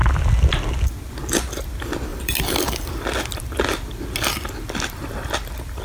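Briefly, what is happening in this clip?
Chewing of crisp raw salad of lettuce, red cabbage and shredded carrot: an irregular run of short crunches.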